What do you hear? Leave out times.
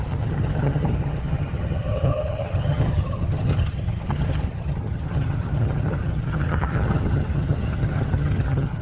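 Wind buffeting the camera microphone while a mountain bike rolls fast down a dirt forest trail, with tyre noise and rattling knocks from the bike over bumps.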